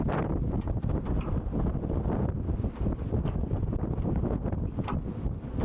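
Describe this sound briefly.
Strong offshore wind buffeting the microphone on an anchored sailboat's deck: a loud, continuous, low rumble that surges and dips with the gusts.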